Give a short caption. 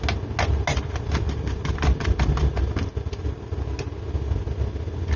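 Small screwdriver and screws clicking and tapping against a laptop's metal palm-rest frame as screws are driven in, in two bunches of sharp clicks, over a steady low hum.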